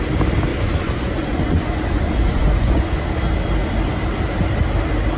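V/Line N class diesel locomotive, with an EMD 645 V12 two-stroke engine, running at idle with a steady low rumble and a faint hum. A single brief knock comes about one and a half seconds in.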